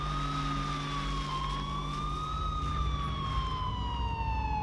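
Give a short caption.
Police car siren wailing, its pitch slowly rising and falling.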